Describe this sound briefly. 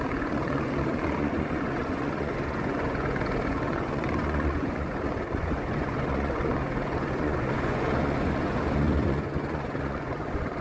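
Three helicopters flying overhead together, their rotors and engines making a steady, continuous drone.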